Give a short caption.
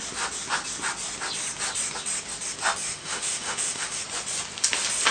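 A cloth bag of parting powder patted and rubbed over a sand mould and its pattern.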